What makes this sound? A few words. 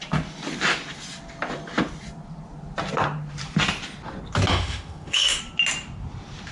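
cordless drill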